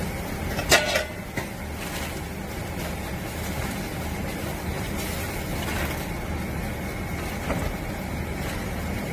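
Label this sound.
mixing bowl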